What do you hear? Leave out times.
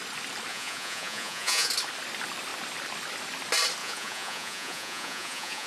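Water in a shallow forest stream.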